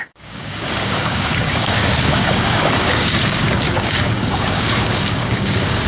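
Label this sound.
sea waves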